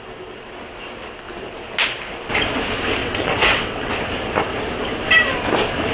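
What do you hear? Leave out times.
A house cat meowing.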